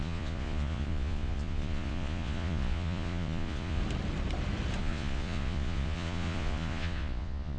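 Heavy rain beating on a car's roof and windshield, with scattered sharp ticks of strikes on the glass over a steady low road-and-vehicle rumble inside the cabin. The hiss of the rain eases about seven seconds in.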